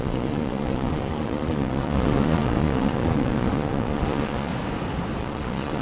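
Steady rush of sea surf washing against a rocky shore, mixed with wind on the microphone, swelling a little about two seconds in.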